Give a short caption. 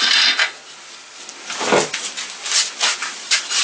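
Irregular metallic clinks and clanks of a hand tool and parts against a Briggs & Stratton Quantum mower engine as its flywheel is pried up and lifted off the crankshaft. Some strikes ring briefly.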